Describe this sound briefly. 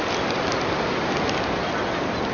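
Steady wind and sea-surf noise.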